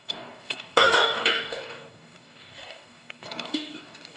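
A metal utensil knocks against the cooking pan about half a second in and rings briefly, followed by a softer clatter near the end.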